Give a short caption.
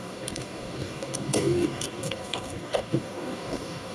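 Scattered small clicks and taps, with several louder knocks, of hand work on a double-pole main breaker: red and black supply cables being fitted into its terminals.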